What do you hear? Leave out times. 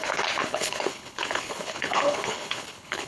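Clear plastic bags of dried bajakah root chips crinkling and rustling as they are handled, in quick irregular crackles.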